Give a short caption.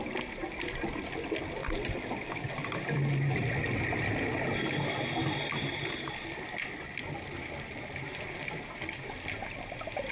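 Recorded underwater: scuba regulator exhaust bubbles gurgling in a few long bursts as the diver breathes out, over a steady hiss, with scattered sharp clicks.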